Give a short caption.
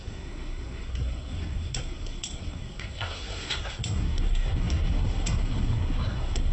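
Scattered light clicks and clinks of a steel spoon against a frying pan as vegetable stuffing is scooped and pressed into hollowed green bell peppers.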